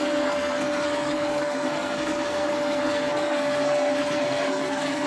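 Vacuum dust extractor running steadily: an even rushing noise with a constant whine.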